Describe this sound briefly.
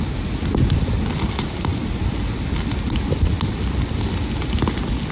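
Wood campfire crackling, with sharp, irregular pops scattered throughout.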